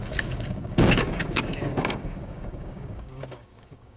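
Vehicle collision: a sudden loud bang about a second in, followed by a second or so of rattling and clattering that dies away over the moving car's road noise.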